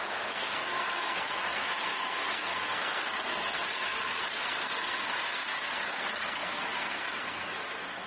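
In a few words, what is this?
tractor engine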